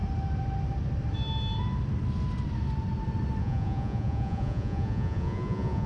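Wind rushing over the helmet microphone and the Yamaha NMAX 155 scooter's single-cylinder engine running as it rides, a steady rumble. A thin high tone slowly rises and falls over it.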